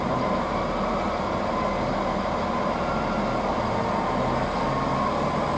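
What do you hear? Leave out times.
Class 165 diesel multiple unit standing at the platform with its underfloor diesel engines idling steadily.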